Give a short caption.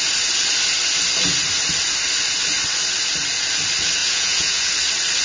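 Leek, carrot, corn and tuna filling sizzling steadily in a frying pan as it is stirred with a wooden spoon, with a few soft taps of the spoon against the pan.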